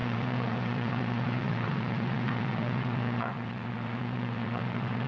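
Steady low drone of fire apparatus engines running at the fireground, under a constant hiss. There is a short sharp knock about three and a half seconds in, after which the sound is a little quieter.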